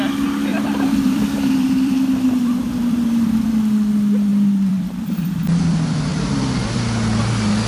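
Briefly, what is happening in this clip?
Lamborghini engine droning steadily at a light cruise, heard from the car itself.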